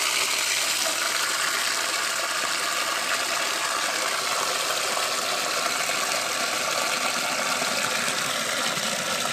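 A strong stream of running water gushing steadily into a perforated aluminium colander full of mantis shrimp, splashing and churning as the basin under it fills.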